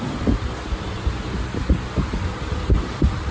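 A pug making several short, low, muffled woofs when told to bark on command, the loudest about two and a half seconds in.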